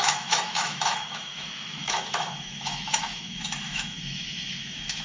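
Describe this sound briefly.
Scattered faint clicks and light metal taps of new studs and copper-coloured nuts being handled and threaded by hand into a cast iron turbo manifold flange, over a low steady hum.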